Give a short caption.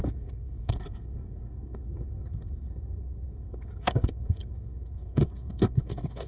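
Clear plastic storage bins being handled while mesh screens are fitted over their vent holes: scattered sharp knocks and taps of the plastic.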